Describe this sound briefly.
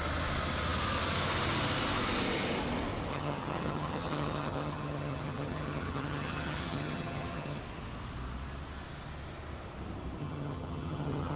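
Diesel engines of loaded logging trucks driving past with other road traffic.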